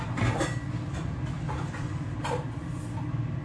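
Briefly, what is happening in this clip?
A steady low hum with a few light knocks and clatters.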